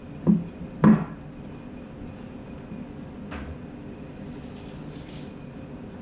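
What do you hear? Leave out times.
Afghan hound eating from a ceramic plate on a wooden table, its muzzle knocking the plate against the tabletop.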